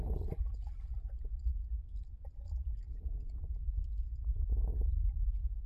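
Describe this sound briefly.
Pool water heard through an underwater camera's microphone.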